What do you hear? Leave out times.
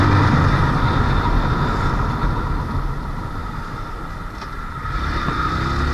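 Small motorcycle engine running under way, with steady wind and road noise.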